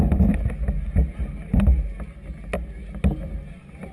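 Low wind and water rumble picked up by an action camera on a moored vessel in strong wind, broken by several sharp knocks about a second apart.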